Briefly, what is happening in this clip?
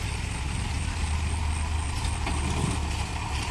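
Sonalika DI 35 tractor's diesel engine running steadily with a low, even hum as it pulls a loaded trolley.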